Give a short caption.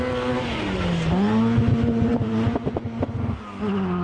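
Ford Escort Mk II rally car engines revving hard on a stage, the pitch climbing and dropping again and again with throttle lifts and gear changes.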